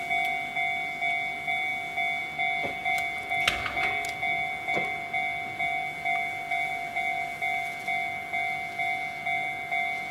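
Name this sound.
crossing bell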